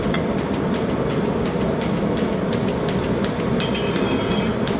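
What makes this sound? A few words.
blacksmith hammer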